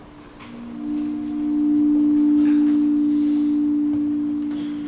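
Opera orchestra holding soft, steady low notes. The notes break off briefly about half a second in, come back, and slowly fade toward the end.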